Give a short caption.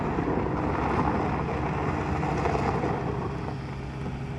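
Kubota SSV75 skid steer's four-cylinder diesel engine running as the loader drives and turns, its engine speed changing a few times.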